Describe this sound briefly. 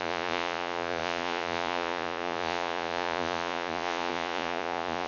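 Inside an R68 subway car running through the tunnel: a steady, loud rumble of wheels on rail with irregular clicks from the track.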